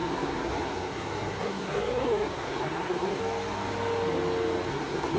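Bagless upright vacuum cleaner running steadily while being pushed over carpet, its motor pitch shifting slightly up and down.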